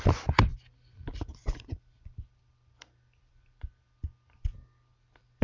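Handling noise: a string of sharp clicks and knocks, a quick cluster in the first second, a few more soon after, scattered single clicks, then one louder knock near the end, over a faint steady hum.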